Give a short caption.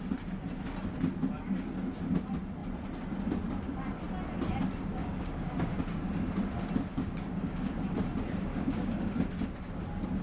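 Narrow-gauge train under way, heard from inside the coach coupled to its ZDM5 diesel locomotive: the locomotive's engine drones steadily while the wheels clack over rail joints and the coach rattles in frequent short knocks.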